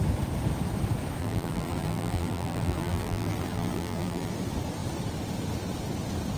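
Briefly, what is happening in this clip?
Shallow rocky stream running over stones and down a small cascade: a steady rush of water.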